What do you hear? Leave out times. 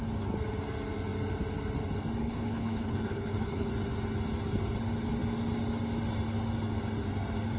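Hitachi crawler excavator's diesel engine running steadily at working revs.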